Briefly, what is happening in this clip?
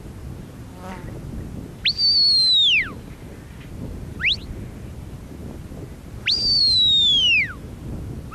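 Sheepdog handler's whistle commands to a working border collie: two quick rising chirps.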